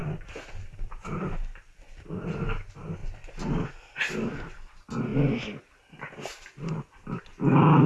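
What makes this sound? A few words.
dog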